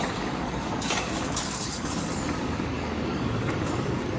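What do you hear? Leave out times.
Scrap steel-wire straightening machine running steadily, its electric motor and straightening rollers working wire through with a metallic rattle and a few sharp clanks of steel rods.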